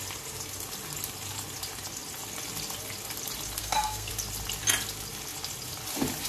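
Sliced red onions sizzling steadily in hot oil in an aluminium pot, with a couple of light clicks about four and five seconds in as a metal spoon goes in to stir them.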